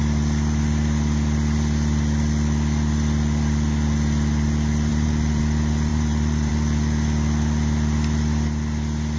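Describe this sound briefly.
Steady low hum of an idling engine, unchanging in pitch throughout.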